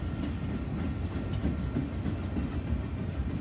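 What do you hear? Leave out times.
Enclosed autorack freight cars of a long auto train rolling past at steady speed: a constant low rumble of steel wheels on rail, with scattered faint clicks.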